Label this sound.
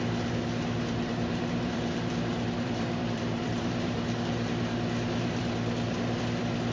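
machine hum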